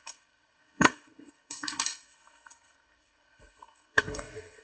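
Metal hand tools clinking and knocking against the aluminium crankcase of a Yamaha V80 two-stroke engine during disassembly: a few sharp metallic knocks, the loudest about a second in, and a longer rattling clatter near the end.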